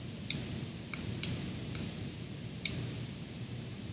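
Computer mouse button clicking: five short, sharp clicks at uneven intervals.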